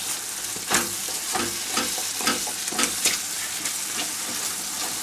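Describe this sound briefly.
Wooden spatula stirring and scraping through a thick cream-and-cheese sauce with morels in a cast-iron frying pan, over a steady sizzle from the simmering pan.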